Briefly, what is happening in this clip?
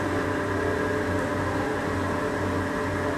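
TOS engine lathe running: a steady mechanical hum with several held tones and a low pulsing drone, while an axis traverses.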